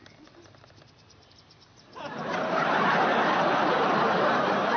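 Drinking from a plastic water sachet held at the mouth: a loud, steady, noisy sucking rush that starts suddenly about two seconds in.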